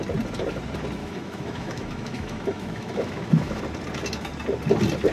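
Cabin noise of a 2007 Chrysler Town & Country minivan driving on a gravel road: steady tyre and road noise with a few short knocks and rattles, the loudest about three and a half seconds in and a cluster near the end.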